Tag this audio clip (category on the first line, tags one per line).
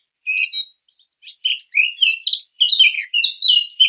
Sound effects > Animals
Bird
birds
blackcap
chirp
field-recording
morning
nature
songbird